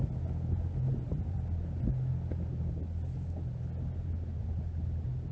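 Boat motor running steadily, a low even hum, with light wind on the microphone.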